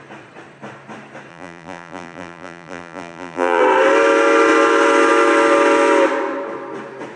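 Steam whistle of Huckleberry Railroad's steam locomotive No. 464 blowing one long blast of about two and a half seconds, a chord of several tones, starting about three and a half seconds in. Under it runs a steady beat of about three pulses a second from the departing train.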